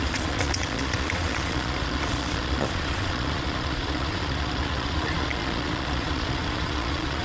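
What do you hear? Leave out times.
Diesel railcar idling with a steady low engine hum.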